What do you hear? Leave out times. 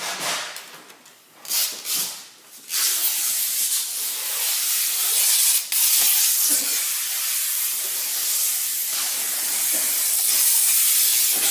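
Plastic stretch film being pulled off the roll by hand and wrapped around a pallet load, giving a hissing noise.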